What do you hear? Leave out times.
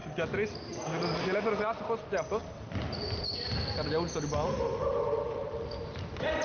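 A basketball being dribbled on a hardwood gym floor, with sneakers squeaking in short high squeals and players' voices echoing in the large hall.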